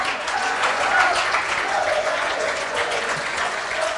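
Audience applauding steadily in a hall after a name is announced, with a few faint voices among the clapping.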